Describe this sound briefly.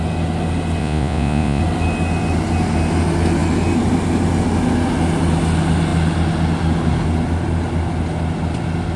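Yanmar AW70V combine harvester's diesel engine running steadily under load while harvesting rice.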